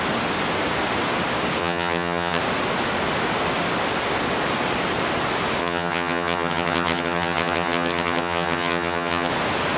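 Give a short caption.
Small river waterfall: water pouring over a rocky ledge and running over the stones below, a steady, even rush with no breaks.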